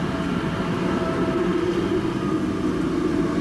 Filling station, Berwick-upon-Tweed, UK - A1 road noise by Lindisfarne filling station, Northumberland
Recorded on hand-held Tascam DR-05 from lay-by next to A1 road, sat in car with door open. Includes a few incident sounds from handling of the recording device.